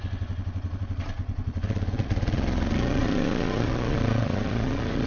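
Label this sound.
motorcycle engine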